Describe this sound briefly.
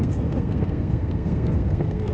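Airbus A319 cabin noise during the landing rollout: a loud, steady rumble of the engines and wheels on the runway as the airliner slows.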